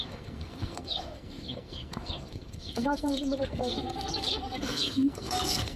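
A young goat bleating: one long, wavering call that starts about three seconds in and lasts about two seconds.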